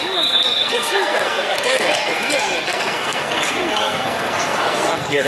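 Crowd noise of a busy indoor volleyball tournament hall: many overlapping voices and frequent volleyball thuds. A referee's whistle blows at the start and again just before the end.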